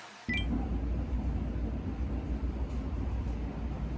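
Passenger train car running, heard from inside as a steady, loud low rumble that starts abruptly about half a second in, with a brief high ring at its start.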